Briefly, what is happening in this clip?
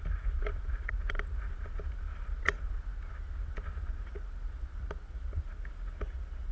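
Wind buffeting an action camera's microphone as it swings through the air on a giant stadium rope swing, a steady low rumble.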